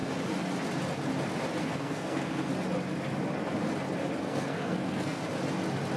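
Lift car climbing: a loud, steady mechanical drone with rushing noise.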